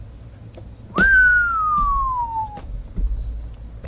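A single long falling whistle, starting about a second in and sliding steadily down in pitch for about a second and a half before stopping.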